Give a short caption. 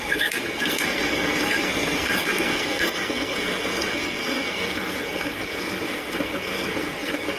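Artillery Genius Pro FDM 3D printer printing at high speed with high acceleration.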